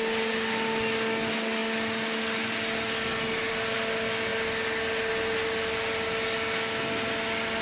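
Hydraulic waste-paper baler running: a steady hum with a strong pitched drone and its octave over a constant whir, the even sound of the baler's hydraulic pump motor.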